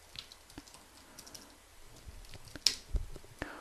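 Computer keyboard keys clicking as text is typed: scattered keystrokes with one sharper click about three seconds in, over a faint steady hiss.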